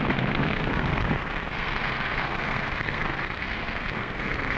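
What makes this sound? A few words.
car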